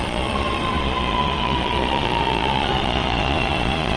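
Northern diesel multiple unit running slowly into a terminus platform: a steady rumble with thin wheel and brake squeal that sags slightly in pitch as the train slows.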